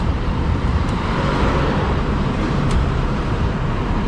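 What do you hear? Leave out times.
Steady rush of wind and road noise from riding a modded fat-tire e-bike, a constant rumble with a few faint ticks.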